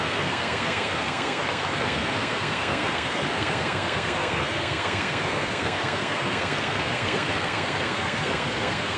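Steady rush of water pouring down a small cascade into a shallow stream pool, an even hiss-like noise at a constant level.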